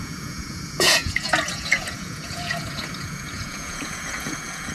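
Water poured from a plastic bottle into a stainless steel pot. It starts with a loud splash on the empty pot's bottom about a second in, then runs as a steady pour.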